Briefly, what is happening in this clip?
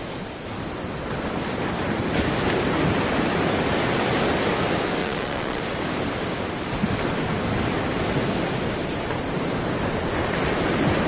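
Sea surf breaking and washing up on a sand beach.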